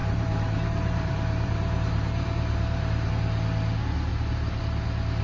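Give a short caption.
Caterpillar M315 wheeled excavator's diesel engine running steadily while its hydraulics move the boom and bucket.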